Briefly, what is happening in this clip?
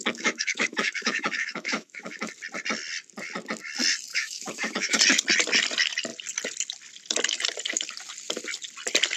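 Mallard ducks dabbling in a water bowl: a rapid, irregular wet clatter and splashing of bills working the water, mixed with duck quacks.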